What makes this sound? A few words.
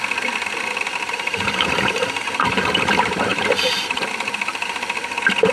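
scuba regulator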